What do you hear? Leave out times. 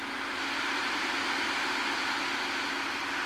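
Tipper semi-trailer unloading: the truck's engine runs steadily, driving the hydraulic cylinder that raises the tipping body. Several swells of louder rushing noise come as the load slides out the back.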